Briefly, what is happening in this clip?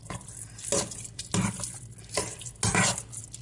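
Metal spoon stirring curd into cooked rice in an aluminium pressure cooker.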